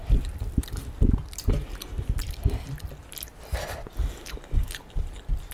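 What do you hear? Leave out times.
Close-up wet chewing and lip-smacking as two people eat rajma (kidney bean curry) and rice by hand, with irregular sticky clicks and squelches throughout.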